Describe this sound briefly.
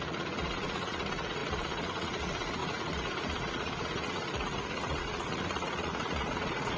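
Steady engine-like running with a fast, uneven knocking rattle as the homemade mini tractor drives along pulling its trailer.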